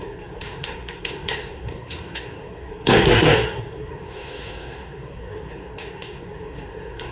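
Metal spoon clicking and scraping against a stainless steel cake ring while pressing down a crumbly biscuit base, with a louder clatter of several knocks about three seconds in and a short scraping hiss just after.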